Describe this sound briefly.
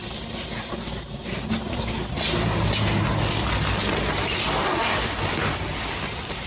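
Factory handling noise.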